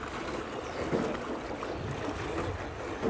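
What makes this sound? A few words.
rowing oar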